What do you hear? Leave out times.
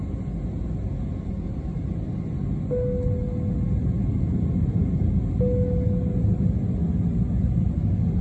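Airbus A321 passenger-cabin noise as the airliner taxis onto the runway.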